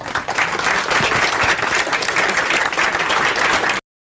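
Audience applauding, a dense patter of many hands clapping at once; it cuts off abruptly near the end.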